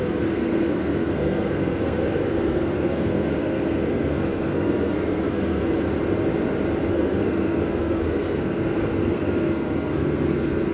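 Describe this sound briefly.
Steady mechanical hum of a running machine, constant in pitch and level throughout.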